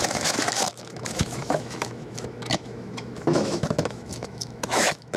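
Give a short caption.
Foil-wrapped football card packs and their cardboard hobby box being handled.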